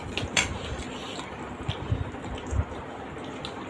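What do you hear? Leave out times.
Close-up eating sounds: wet chewing, squishing and lip-smacking as steamed momos are eaten by hand, with scattered small mouth clicks.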